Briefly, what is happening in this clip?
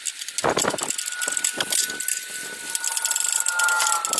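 Hand tools and metal fasteners clicking and clinking irregularly as parts are refitted on a lawn tractor engine.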